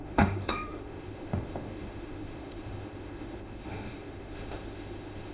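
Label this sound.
pot lid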